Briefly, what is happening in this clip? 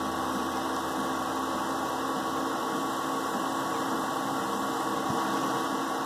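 Low steady hum with a few faint steady tones and no events, from a desktop PC running under a full 16-thread CPU rendering load.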